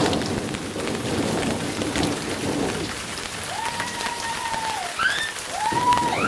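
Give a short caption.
Thunderstorm sound.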